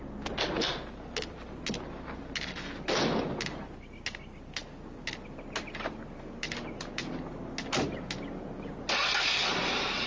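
A white cane tapping and footsteps on pavement, about two sharp clicks a second with a few heavier knocks among them. A louder steady rushing noise sets in near the end.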